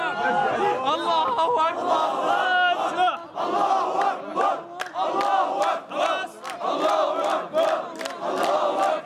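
A large crowd of mourners shouting and chanting together in Arabic, many men's voices at once. From about halfway, sharp regular beats, roughly three a second, keep time under the chanting.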